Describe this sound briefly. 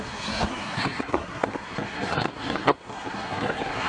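Strong wind buffeting the microphone: a loud, steady low rumble with irregular crackles and pops.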